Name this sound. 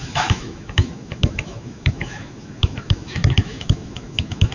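stylus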